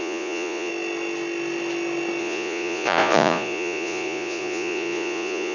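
A steady hum, the refrigerator running with its door open, with two sharp knocks about three seconds in as a covered bowl is set down on a fridge shelf.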